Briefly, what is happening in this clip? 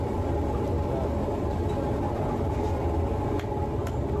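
Busy street-food stall ambience: a steady, dense din of background voices and street noise.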